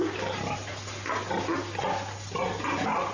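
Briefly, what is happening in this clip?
Many sows in steel sow stalls grunting in short, overlapping calls, with occasional clanks of the metal stall bars, over a steady low hum.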